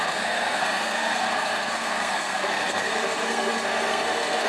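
Mini lathe running with a steady hum, its motor and gear train turning the chuck while the tool takes a facing cut across the end of a small crankshaft.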